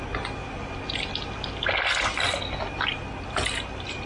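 Oil splashing out of a removed forklift hydraulic cylinder in short bursts as the cylinder is handled, the loudest burst about two seconds in, with a few light metallic clicks.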